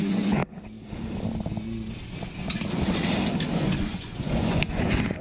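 Rustling and rubbing of clothing and hands against the camera's microphone as the camera is moved about, a loud rumbling noise that drops out suddenly about half a second in and then comes back.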